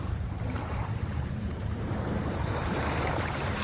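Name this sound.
ocean waves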